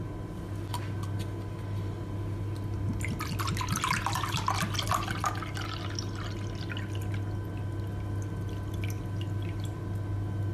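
Sparkling mineral water poured from a glass bottle into a glass tumbler, splashing for about two seconds from about three seconds in, then fizzing as the bubbles die away.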